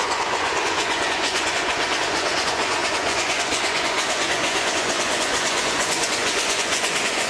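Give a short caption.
Steam train approaching along the track and drawing up alongside.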